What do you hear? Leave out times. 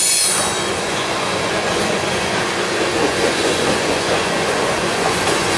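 Freight cars of a manifest train rolling past on the rails, a continuous rumble and clatter of wheels on track.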